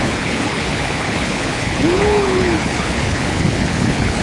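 Heavy downpour with hail, a steady dense hiss of rain. A short voice sound rises and falls about two seconds in.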